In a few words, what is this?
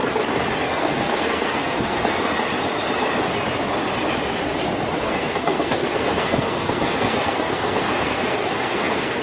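train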